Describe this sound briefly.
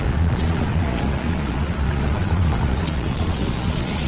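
Steady rain hiss mixed with low street-traffic rumble.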